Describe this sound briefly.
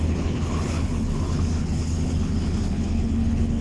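Bus engine and drivetrain heard from inside the passenger saloon.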